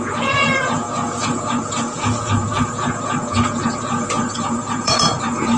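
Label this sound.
cat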